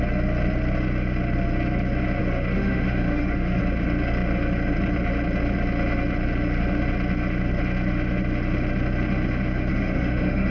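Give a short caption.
ATV (quad) engine running under way.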